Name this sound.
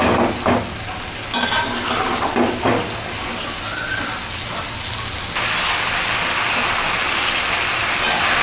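stir-frying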